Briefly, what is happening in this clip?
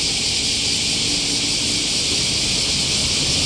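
Steady, high-pitched chorus of insects.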